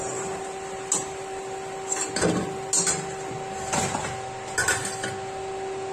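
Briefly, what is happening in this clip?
Slotted metal spatula knocking and scraping against a metal karahi at irregular intervals as fried fritters are lifted out of the oil, over a steady hum.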